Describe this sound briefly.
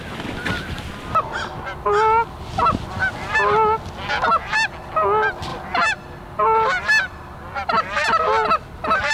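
A flock of Canada geese honking, many short overlapping calls coming thick and fast.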